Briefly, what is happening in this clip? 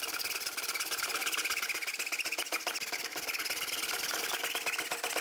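Hacksaw cutting through the hard plastic housing of an emissions charcoal canister in fast, even strokes.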